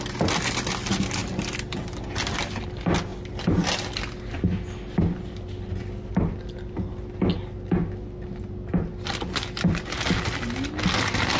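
A spoon stirring marshmallows and butter melting in a small pot, knocking against the pot about once a second, with a stretch of sticky rustling near the end.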